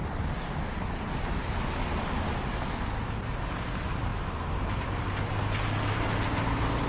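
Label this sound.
car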